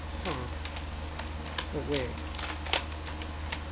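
Scattered small plastic clicks and knocks from a toy foam-dart shotgun blaster being handled and worked, as someone tries to figure out how to cock it. A few quiet spoken words come in between the clicks.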